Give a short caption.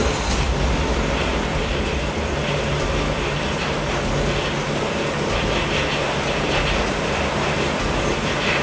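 Chevrolet Corsa 2.0 eight-valve four-cylinder engine starting.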